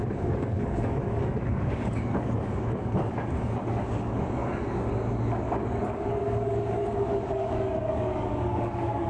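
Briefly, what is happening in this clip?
Osaka Metro 23 series subway car running, heard from inside the car by the door: a loud, steady rumble of wheels and running gear.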